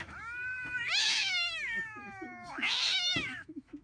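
16-year-old calico cat yowling twice in hostility: a long drawn-out call that falls in pitch, then a shorter one, both harsh at their loudest.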